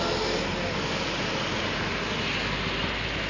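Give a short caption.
Mercedes-Benz coach's diesel engine and tyres rumbling as it drives off through traffic, with steady road noise.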